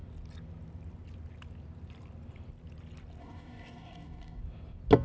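Milk poured from a plastic measuring jug into a cast-iron Dutch oven over cubed cheese: a faint steady trickle. A single sharp knock near the end.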